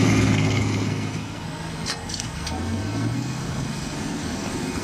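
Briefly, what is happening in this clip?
Loaded sand truck's diesel engine revving under load.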